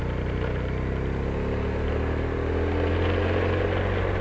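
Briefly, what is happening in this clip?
Yamaha Jupiter underbone motorcycle's engine running while riding, its pitch rising and falling with the throttle.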